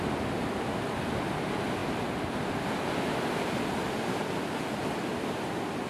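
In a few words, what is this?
ocean surf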